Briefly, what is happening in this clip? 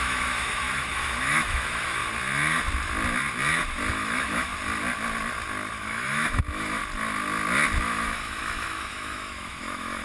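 Dirt bike engine under way, revving up and down as the throttle opens and closes over rough ground.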